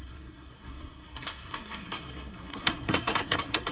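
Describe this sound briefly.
Poma double chairlift running: the haul rope and chairs clatter through the sheave wheels in several bursts.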